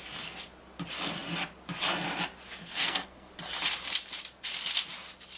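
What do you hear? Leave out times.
Rubber grout float scraping back and forth over freshly set tiles, working grout down into the joints: a long run of irregular rubbing strokes. A faint steady low hum sits underneath.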